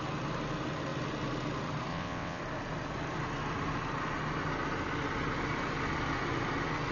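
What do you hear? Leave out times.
Nissan car engine idling steadily, heard first from inside the cabin.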